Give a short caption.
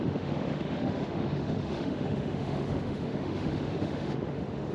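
A two-door Ford Bronco's engine running as the vehicle moves across snow: a steady low drone under wind buffeting the microphone.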